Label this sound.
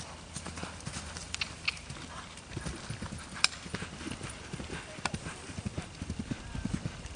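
horse hooves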